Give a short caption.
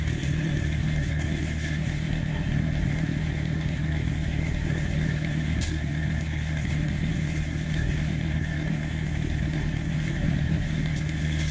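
A motor running steadily at idle, a low, even hum that does not change.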